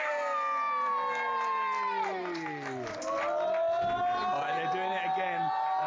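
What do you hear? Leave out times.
A crowd of spectators and young players cheering with long, drawn-out shouts from several voices at once, celebrating a cup win.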